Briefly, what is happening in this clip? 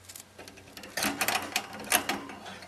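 A Java sparrow moving about in its cage, setting off two bouts of quick clicking and rattling.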